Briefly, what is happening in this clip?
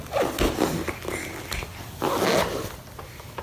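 An inflated rubber balloon being batted, patted and pushed along a foam play mat by a baby's hands: irregular taps, knocks and rubbing, with the baby's small grunting vocal sounds mixed in.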